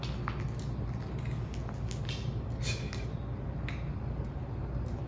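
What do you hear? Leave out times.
Calico kitten crunching dry kibble from a small metal dish: a few scattered sharp clicks and crunches over a steady low hum.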